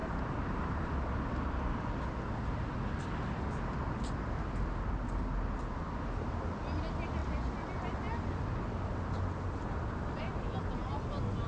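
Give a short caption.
Steady street traffic noise with a heavy low rumble from a busy roadway.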